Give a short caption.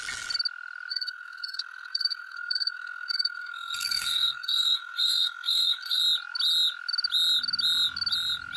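Outdoor animal ambience.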